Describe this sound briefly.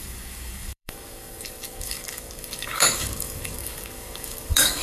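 A dozen or so sharp clinks of a utensil against a ceramic rice bowl, several in quick pairs, over a faint steady hum.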